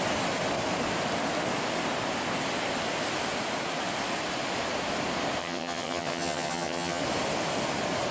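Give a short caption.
Ocean surf on a beach: a steady, continuous rushing wash of waves.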